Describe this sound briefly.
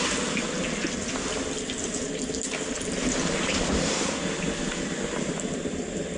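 Coated perch fillets deep-frying in hot oil in a cast iron pan.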